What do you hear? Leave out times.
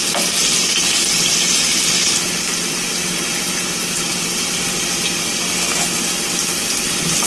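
Chopped onion and tomato sizzling steadily in hot oil in a pot while being stirred, with a few sharp clicks of the wooden spoon against the pot.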